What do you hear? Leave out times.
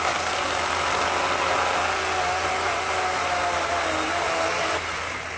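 Saker 4-inch, 20-volt cordless electric mini chainsaw cutting through a palm frond in three bursts, the chain and motor running under load with its pitch shifting as it bites.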